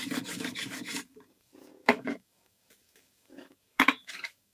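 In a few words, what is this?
sharpening stone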